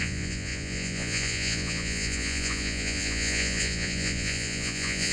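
Burning landscape mulch and palm fronds crackling and hissing, with scattered sharp pops, over a steady low drone.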